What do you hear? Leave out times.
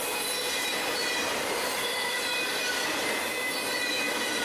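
Freight train of autorack cars rolling past close by: a steady, loud rush of steel wheels on rail, with high, ringing wheel squeal held throughout.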